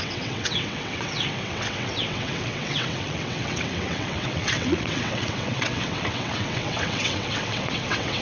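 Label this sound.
rain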